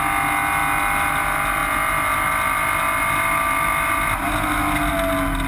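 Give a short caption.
Porsche 944 race car's four-cylinder engine running hard at speed, heard from inside the stripped cockpit. Its pitch rises and falls with the throttle.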